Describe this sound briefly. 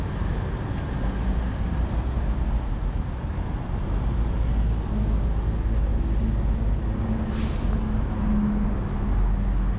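Road traffic on a busy multi-lane city street: cars and buses running past in a steady rumble.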